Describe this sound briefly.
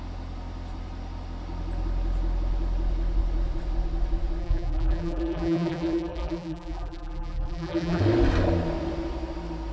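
Jaguar F-Type R's supercharged 5.0-litre V8 heard at the exhaust tips, revved again and again from idle. There are about eight quick rev blips, each rising and falling in pitch.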